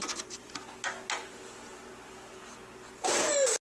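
A few sharp clicks, two of them distinct about a second in, from a finger pressing the control-panel buttons of a Ninja Cooking System. Near the end comes a short voice sound that cuts off suddenly.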